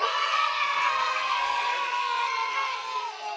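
A group of children cheering and shouting together in one long held cheer, starting suddenly and cutting off abruptly just before the end.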